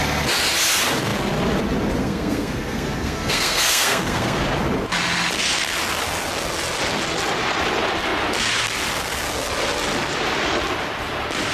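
Truck-mounted long-range multiple rocket launcher firing a salvo: rockets launch one after another a few seconds apart, each a loud rushing blast over a continuous rumble.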